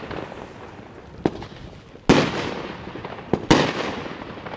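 Consumer fireworks battery firing aerial shots that burst into stars. Two loud bangs, about two seconds in and just under four seconds in, each ring out in a long echoing tail, and each is preceded by a smaller crack.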